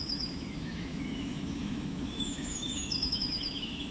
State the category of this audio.
Soundscapes > Nature